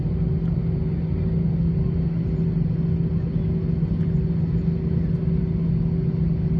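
Steady cabin hum inside an Airbus A320 with its engines idling while the aircraft holds for departure: an even rumble with a constant low drone tone.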